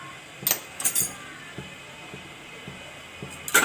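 Light clinks of a metal spoon against a metal cooking pan: a few sharp taps about a second in and another cluster near the end.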